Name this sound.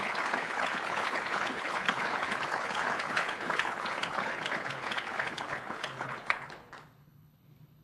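applause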